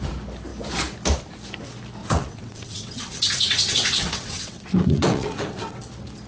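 Miniature pinscher puppies eating dry kibble from a plastic tub: small clicks and crackle of the food and the tub, with a few sharp knocks as they jostle around it. The busiest crackle comes about three to four seconds in, and the loudest knock about five seconds in.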